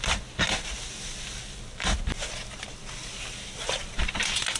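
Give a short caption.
Hands stretching and pressing an icy slime with a little wet residue, making irregular sharp crackles and pops.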